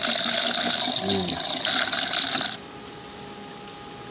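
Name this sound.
pouring coolant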